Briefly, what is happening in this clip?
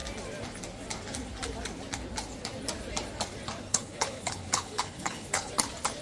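A carriage horse's hooves clip-clop on cobblestones as a horse-drawn carriage passes, in a quick, even beat.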